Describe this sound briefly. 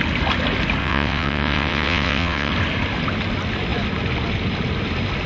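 River water rushing and splashing steadily along the side of a moving boat and around plastic bottles held in the current, over a steady low rumble.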